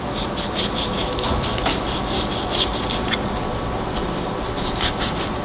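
A knife cutting grapefruit segments free of their membranes on a wooden cutting board: a string of faint, irregular clicks and snicks as the blade slices through the fruit.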